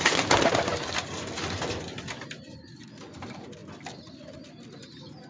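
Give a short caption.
Domestic pigeons cooing.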